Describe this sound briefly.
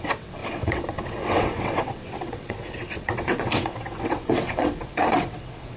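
Clear plastic clamshell packaging being handled and opened: scattered clicks and crinkles of stiff plastic.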